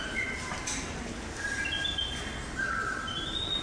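Caged birds chirping in short, high whistles at several pitches, some notes stepping upward, over a low background hum.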